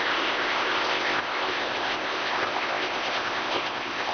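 Shallow rocky stream flowing, a steady rush of running water.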